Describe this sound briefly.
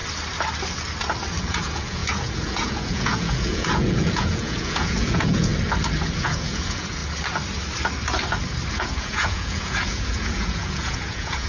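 Chicken tocino sizzling in a frying pan while metal tongs and a spoon stir it, with frequent sharp clicks of metal against the pan.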